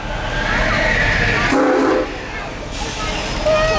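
Steam train of the Frisco Silver Dollar Line: a rush of train noise builds over about two seconds, with a short whistle blast about two seconds in.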